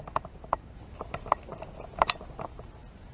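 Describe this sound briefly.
Airsoft fire: about a dozen sharp cracks and clicks at irregular spacing.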